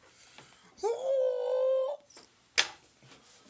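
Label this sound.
human voice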